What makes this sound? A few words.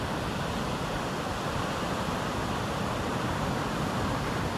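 ocean surf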